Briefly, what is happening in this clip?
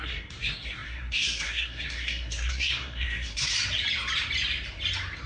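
Budgerigars chattering.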